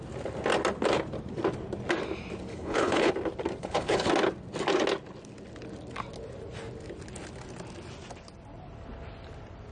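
Hanging fabric strips of a toy car wash brushing and scraping over a plastic Bruder toy street sweeper as it is pushed through: a run of rustling swishes lasting about four seconds, beginning about half a second in.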